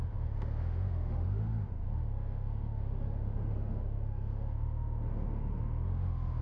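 Kawasaki Versys 1000's inline-four engine running steadily while the bike is ridden along a road, with wind noise over it. The engine note dips briefly about two seconds in, then carries on steady.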